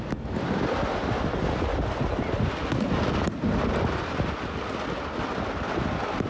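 Daytime vedikettu fireworks: aerial shells bursting overhead as scattered single sharp bangs, about six spread over several seconds, over a steady noisy background.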